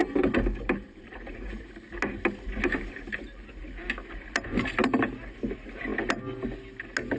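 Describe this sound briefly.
Choppy river water slapping and splashing against a boat's hull, with many irregular sharp knocks over a steady low rumble.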